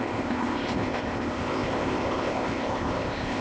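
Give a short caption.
Container freight train's wagons rolling past, wheels clattering over the rail joints with a steady low rumble.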